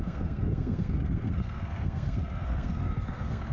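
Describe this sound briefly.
Maxxi Bimo 102L rice combine harvester running at a distance while harvesting, a steady mechanical drone under a heavy, uneven low rumble.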